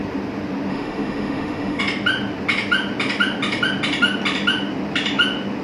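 A rapid series of short, high, squeaky animal calls played from a phone speaker, about three a second, starting about two seconds in and coming faster near the end.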